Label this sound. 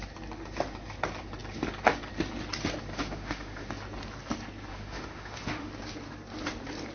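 tapping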